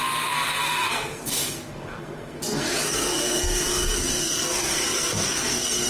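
CNC vertical machining center running, with a short hiss about one and a half seconds in. From about three seconds in, the spindle runs with a steady high whine over the spray of flood coolant as a spot drill spots the hole locations in stainless steel knife bar stock.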